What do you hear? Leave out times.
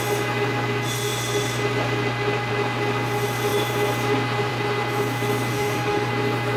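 Metal lathe running with a steady hum, spinning a pool cue's ferrule and tip.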